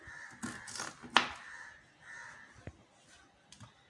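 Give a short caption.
Kitchen knife cutting broccoli florets on a wooden chopping board: a few sharp chops and snaps through the stems.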